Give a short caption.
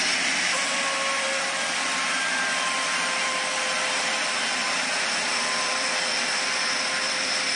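Sawmill band saw running steadily, its blade ripping lengthwise through a long timber plank: an even, continuous hiss with a faint steady whine.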